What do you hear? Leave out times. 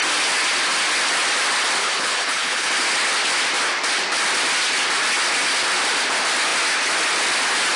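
A long chain of firecrackers (a 20,000-cracker series) going off without a break. The bangs come so fast that they merge into one continuous, loud crackle.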